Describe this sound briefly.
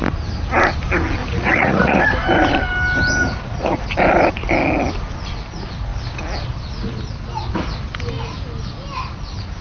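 Puppies play-fighting, giving short whines and yips that waver up and down in pitch.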